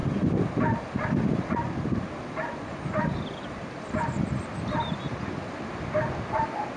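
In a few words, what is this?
animal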